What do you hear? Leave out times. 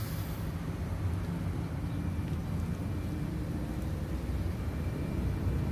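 Isuzu Forward dump truck's diesel engine idling steadily, an even low hum.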